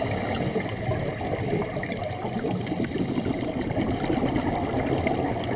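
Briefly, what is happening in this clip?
Scuba regulator breathing heard underwater.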